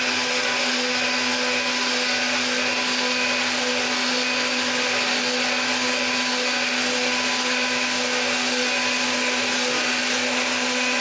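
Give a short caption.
CNC milling machine spindle running at a steady speed while a thread mill cuts a thread in a hole in a metal block: a loud, constant whine over cutting noise.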